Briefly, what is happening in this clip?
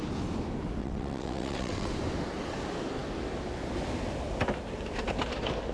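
Wind buffeting the microphone over the wash of surf.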